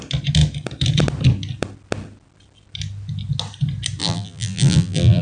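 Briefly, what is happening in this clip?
Plastic Lego bricks clicking as they are handled and pressed together, irregular sharp clicks with dull knocks of the bricks and hands on a wooden tabletop.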